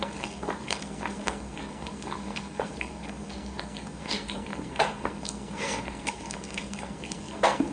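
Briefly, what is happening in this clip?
Close-miked eating sounds: chewing and mouth smacks, with scattered short clicks as chicken and rice are handled and eaten with the fingers. A faint steady hum runs underneath.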